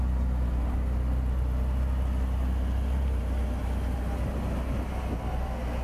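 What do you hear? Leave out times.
Ferrari California's 4.3-litre V8 running at idle.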